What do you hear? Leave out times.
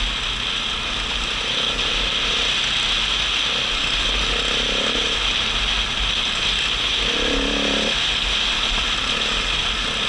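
KTM dirt bike's engine running as it rides down a rocky gravel track, with heavy wind rumble on the microphone.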